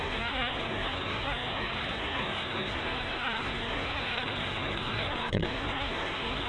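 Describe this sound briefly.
Loud, steady static hiss from a dashcam's recording.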